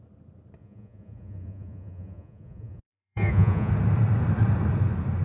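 Road vehicle on the move: a quiet low hum for about three seconds, then after an abrupt cut a much louder, steady rush of road and engine noise.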